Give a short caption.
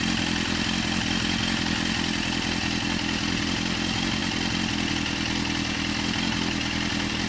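Suzuki GSX400S Katana inline-four with a WR'S aftermarket silencer being started: a short burst of cranking.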